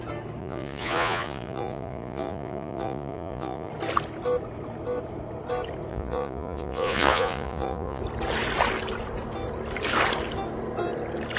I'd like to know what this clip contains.
Soundscapes > Nature
Ambient guitar sound next to Danube River
I recorded this sequence playing guitar next to the river , just 1 meter away